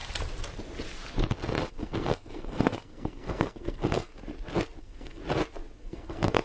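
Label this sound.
ice chewing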